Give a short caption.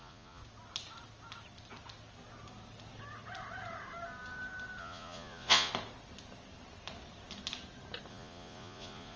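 Wood fire catching in a brick stove.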